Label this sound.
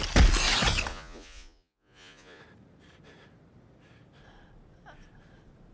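impacts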